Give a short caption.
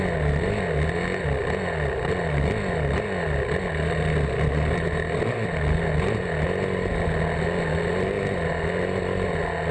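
Dirt bike engine being ridden hard along a dirt trail, its pitch rising and falling again and again as the throttle is opened and closed and the gears change, with rushing wind noise over it.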